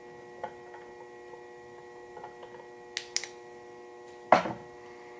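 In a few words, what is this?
electrical hum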